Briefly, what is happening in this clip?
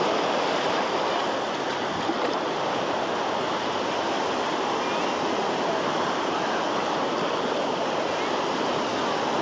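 Small waves washing onto a sandy shore in a steady rush of surf, with the voices of a beach crowd faintly behind.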